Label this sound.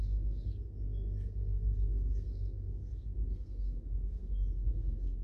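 baby bird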